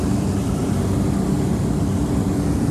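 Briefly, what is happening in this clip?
Propeller airliner's engines droning steadily, heard from inside the cabin.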